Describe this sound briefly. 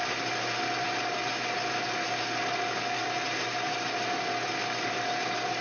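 Metal lathe running steadily with the part spinning in its chuck, its gear train giving a steady whine and a light gear clatter.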